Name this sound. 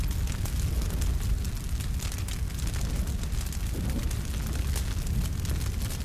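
fire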